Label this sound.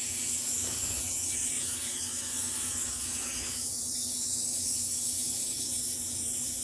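model train motor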